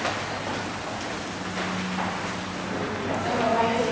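Footsteps on a hard stone floor, a few scattered sharp taps, with a faint steady low hum in the middle.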